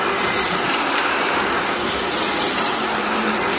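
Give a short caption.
A few sharp plastic clicks and knocks as the vacuum's dust bin is handled and fitted back.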